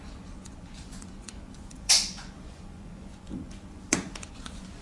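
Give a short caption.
Irregular light clicks and taps of small tools and phone parts being handled during smartphone reassembly.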